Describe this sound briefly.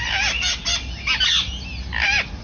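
Rose-ringed parakeets (Indian ringnecks) squawking in rapid, high-pitched runs of short calls.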